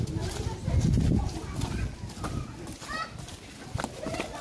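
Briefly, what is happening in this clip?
Outdoor neighbourhood ambience of distant voices and children playing.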